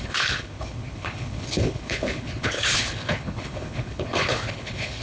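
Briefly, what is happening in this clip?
Floor puzzle pieces being handled on a hardwood floor: scattered light clicks, taps and short scrapes as pieces are picked up, slid and pressed into place.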